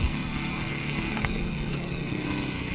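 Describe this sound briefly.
Quad bike engine running under steady throttle on a rocky dirt trail.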